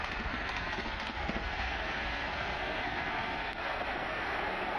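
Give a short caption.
Amtrak Acela Express electric trainset passing at high speed.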